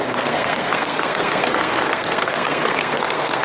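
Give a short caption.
Seated audience applauding steadily, many hands clapping at once.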